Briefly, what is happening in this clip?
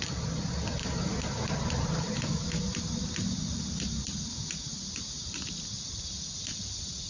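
Chinese bush cricket (katydid) chewing into a cicada's body: sharp, irregular crunching clicks of its mandibles on the hard shell.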